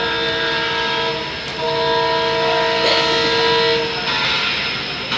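Diesel locomotive horn, WDP4, sounding two blasts of a multi-note chord: a short one, then a longer, louder one of about two and a half seconds. The blasts are heard over the steady running noise of the train's coaches.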